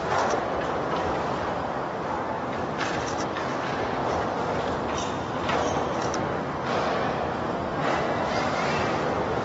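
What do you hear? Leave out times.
Steady background traffic noise.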